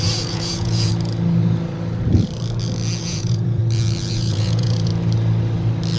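A boat's engine runs with a steady hum, with bursts of high hissing that come and go, and a brief thump about two seconds in.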